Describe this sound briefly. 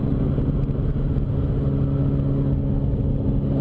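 Yamaha R1's inline-four engine running at road speed, its note rising slowly under throttle.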